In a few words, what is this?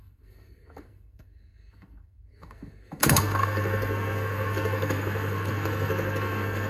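lathe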